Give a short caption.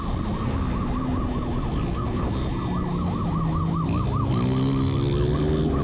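A police siren wailing in a fast, steady warble throughout, over a motorcycle engine that revs up and down as it rides.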